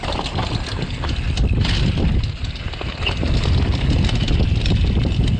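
Mountain bike rattling and knocking over rough, dry dirt trail at speed, tyres running over loose earth and leaves, with wind rushing over the microphone. Dense, irregular clicks and knocks throughout.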